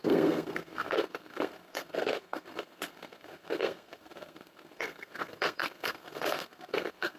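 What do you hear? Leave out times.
Close-miked crunching and chewing of hardened homemade clay and chalk lollipop pieces: many irregular sharp crunches and crackles, bite after bite.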